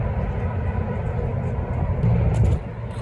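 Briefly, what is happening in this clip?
Wind on the microphone.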